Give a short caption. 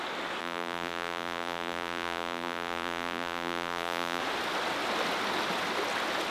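A forest stream rushing over rocks, a steady even noise.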